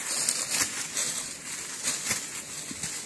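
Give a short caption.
Dense crackling and rustling of dry leaf litter in a forest ground fire, with people beating and sweeping at the burning leaves with branches.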